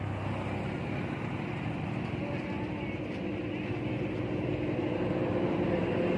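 A motor engine running steadily, getting louder toward the end.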